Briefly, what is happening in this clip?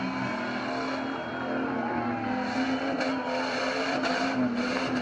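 Off-road 4x4 SUV's engine running hard under load as it drives through deep mud.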